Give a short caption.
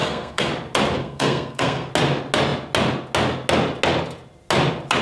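Small hammer striking the cut flap of a Jeep Cherokee XJ's steel rear quarter panel to fold the sheet metal inward.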